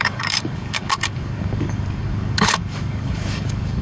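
Bolt of a K98k Mauser rifle being worked and drawn out of the action: a few sharp metallic clicks in the first second, then one louder clack near three-quarters of the way through.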